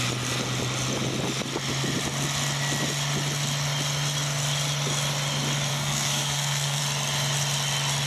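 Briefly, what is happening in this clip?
Farm tractor engine pulling a weight-transfer sled, running hard under load.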